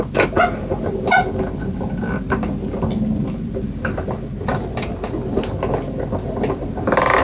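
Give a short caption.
Sizzix Big Shot die-cutting machine being hand-cranked, rolling a hot-foil plate and die through its rollers. Irregular faint creaks, squeaks and clicks come from the turning crank.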